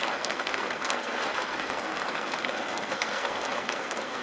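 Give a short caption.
Steady rain falling on window glass.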